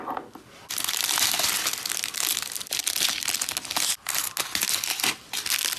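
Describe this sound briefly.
Small clear plastic bags of resin diamond-painting drills crinkling and rustling as they are handled and cut open with scissors.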